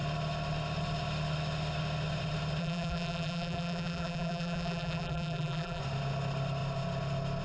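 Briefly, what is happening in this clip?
Motorcycle engine running steadily under way.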